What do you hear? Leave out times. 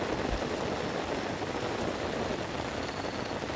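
Heavy rain falling steadily in an even hiss.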